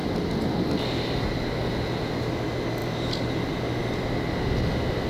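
Steady low rumble of running machinery, with a low hum that joins about a second in.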